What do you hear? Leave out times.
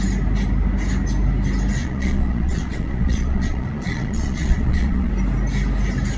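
Hands handling a rusty steel cleaver blade: fingers rubbing and light clicks and scrapes against the metal, irregular throughout, over a steady low hum.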